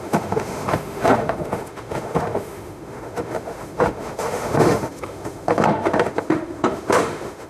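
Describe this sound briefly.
Mini Cooper's inner fender liner being worked into the front wheel well by hand: irregular rustles, scrapes and light knocks as the liner rubs and taps against the body and strut.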